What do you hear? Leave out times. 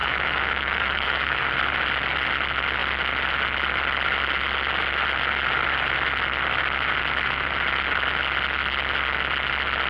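Light aircraft's piston engine and propeller running steadily in flight, heard from inside the cockpit as a loud, even drone with rushing air.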